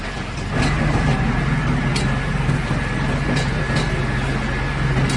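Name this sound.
wood chipper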